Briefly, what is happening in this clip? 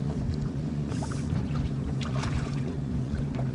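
A fishing boat's steady low motor hum, with a few light knocks as a long-handled landing net is picked up and handled.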